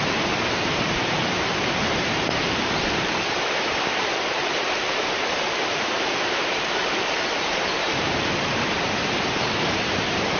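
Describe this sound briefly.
Rain falling in a steady, even hiss.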